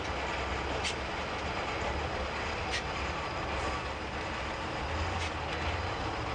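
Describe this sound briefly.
Diesel engine of a Tatra 8x8 truck-trial truck working under load, its note rising and falling as it crawls up and down steep sand slopes.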